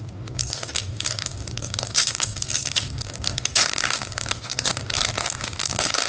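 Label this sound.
foil wrapper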